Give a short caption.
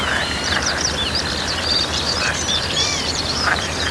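Many birds calling at once: a dense, overlapping mix of short, high chirps and calls.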